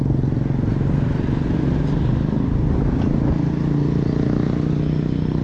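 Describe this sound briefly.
Road traffic on a busy highway: cars and motorcycles passing close by.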